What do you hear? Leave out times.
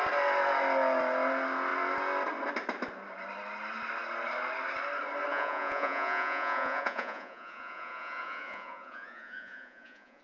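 A car engine revving hard while its tyres squeal in smoky donuts and burnouts, the revs rising and falling.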